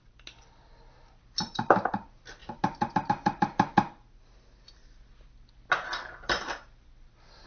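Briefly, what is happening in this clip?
Metal measuring spoons clinking and scraping against a small glass spice jar as ground spice is scooped and measured. Scattered single clinks.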